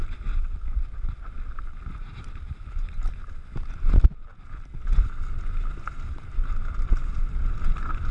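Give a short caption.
Mountain bike descending a rocky dirt trail: wind buffeting the microphone with a low rumble while the tyres and frame rattle over the ground, over a steady high buzz.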